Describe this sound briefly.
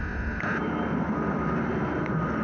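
Demolition plant, a tracked excavator, running steadily with a reversing alarm beeping on and off.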